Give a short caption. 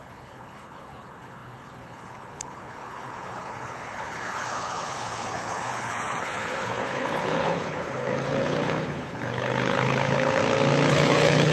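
Custom chopper motorcycle engine approaching from a distance, accelerating with rising pitch and two brief dips as it shifts gear, growing louder until it passes close by.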